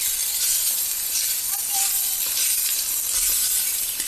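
Sausages sizzling on a hot grill grate as they are turned over with metal tongs.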